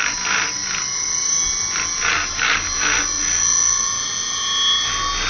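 Brushless motor spinning a 3D-printed gyroscope flywheel, a steady high-pitched whine, with faint repeated rustling as the curved hull rocks back and forth.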